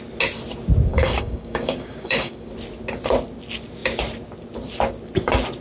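A cooking utensil clicking and knocking against a wok as food is stirred and scraped, in irregular light taps about two or three a second with a few duller knocks.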